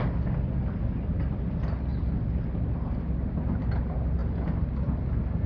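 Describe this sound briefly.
Lobster boat engines running across the harbor as the boats head out: a steady, low, even drone.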